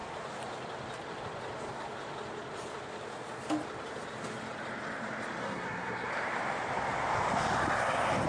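Steady road traffic noise, then a vehicle passing close, rising to a peak over a couple of seconds and easing off, with wind buffeting the microphone near the end.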